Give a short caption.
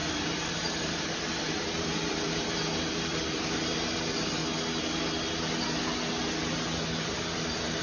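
HOLZTEK R1325-R4 four-spindle CNC nesting router running: a steady machine noise with several held low tones under an even hiss, keeping a constant level.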